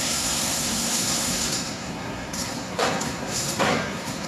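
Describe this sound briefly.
Several sharp metallic clinks and knocks from a heavy machined steel ring hanging on crane slings as it is handled, over steady machine-shop background noise.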